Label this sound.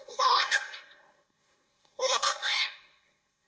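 baby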